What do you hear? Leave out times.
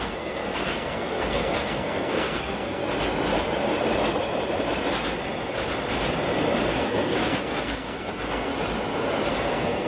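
Container freight train passing close by.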